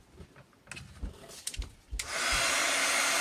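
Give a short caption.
A few light clicks and taps of handling.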